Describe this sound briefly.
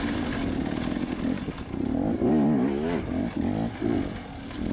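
Dirt bike engine heard close from the rider's helmet, revving up and down again and again as the throttle is worked hard.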